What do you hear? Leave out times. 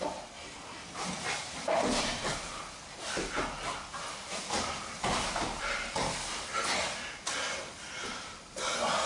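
Two grapplers wrestling on mats: heavy breathing and grunts.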